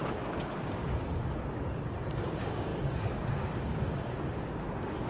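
Sea waves washing against shoreline rocks, a steady surf, with wind buffeting the microphone.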